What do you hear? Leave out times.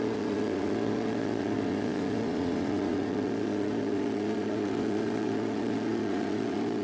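Detroit Diesel 12V92 two-stroke V12 of a Rite 750 Earthquake four-wheel-drive tractor running hard under load while pulling a 20-bottom moldboard plow, heard from inside the cab as a loud, steady drone.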